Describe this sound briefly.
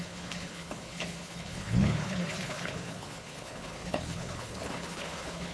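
Jeep Wrangler engine running at low revs as the Jeep crawls over rock.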